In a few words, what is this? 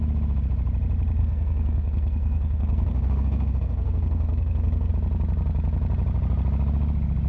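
motorcycle engine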